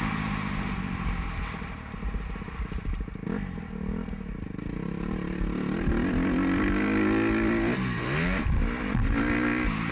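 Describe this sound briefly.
Motocross dirt bike engine revving up and dropping off repeatedly as the rider accelerates, shifts and rolls off around the track, with a few sharp knocks along the way.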